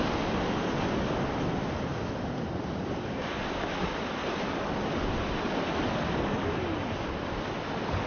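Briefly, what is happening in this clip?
Whitewater rapids rushing steadily and loudly close to the microphone, with low buffeting from wind and water on the mic.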